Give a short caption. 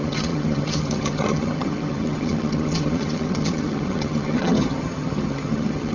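Wooden window shutters being swung shut and latched: scattered light clicks and knocks.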